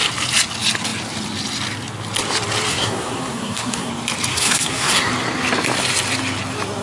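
A flying insect buzzing as a low, slightly wavering drone, with scattered sharp clicks and crackles over it.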